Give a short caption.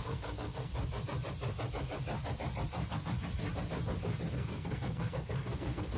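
Steam-hauled train on the move, heard from aboard.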